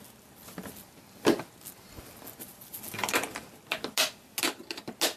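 Scattered light plastic clicks and knocks, about half a dozen, as the flexible hose is pulled out of a compact wet-dry shop vac's plastic housing and handled.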